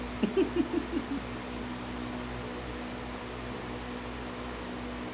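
Steady indoor hum with a constant low tone, like a running fan. About half a second in, a brief hummed murmur from the man, mouth full, as he eats.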